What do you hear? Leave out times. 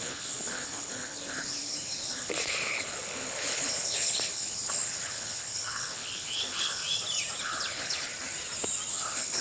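Rural waterside ambience.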